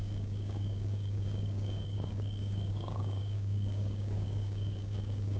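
Steady low electrical hum from an old film soundtrack, with a thin high-pitched tone pulsing on and off a few times a second.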